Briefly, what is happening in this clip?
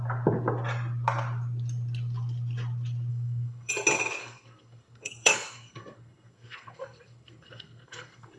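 Dishes and cutlery clinking and clattering in a kitchen sink during hand washing.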